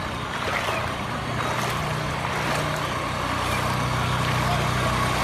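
Small motorcycle engine running at low speed through floodwater, getting steadily louder as it comes closer, over the wash of the water it pushes aside.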